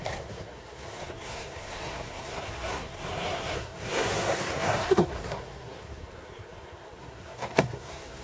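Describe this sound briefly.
A knife blade drawn through thick vegetable-tanned leather along a metal ruler: faint scraping and rubbing, with the ruler and hide shifted on the cutting mat and a few soft knocks.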